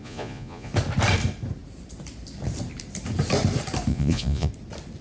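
Plastic clicks, rattles and knocks of a Nerf foam-dart blaster being handled and reloaded, with sharper knocks about a second in and again around four seconds in.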